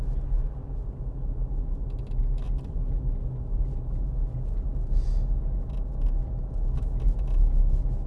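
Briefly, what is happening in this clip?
Interior noise of a Porsche Cayenne 3.0 V6 diesel on the move: a steady low engine and road rumble with a faint running hum and a few faint clicks.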